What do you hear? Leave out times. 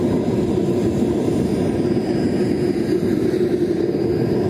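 Aircraft engine running nearby.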